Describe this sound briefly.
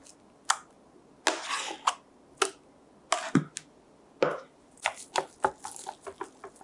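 Wire whisk beating batter in a glass bowl.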